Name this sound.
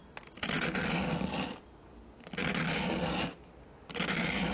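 knife on sandpaper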